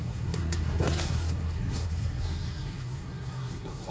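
A steady low hum runs throughout, with a few light clicks and a brief faint voice-like sound about a second in.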